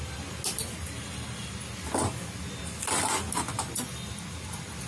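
Side cutters snipping excess component leads on a circuit board: a few sharp clicks, the loudest about two seconds in and a quick cluster about a second later, over a low steady hum.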